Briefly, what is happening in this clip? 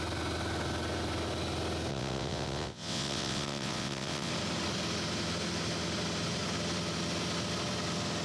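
Steady drone of a light aircraft's engine and propeller heard inside the cabin in level flight.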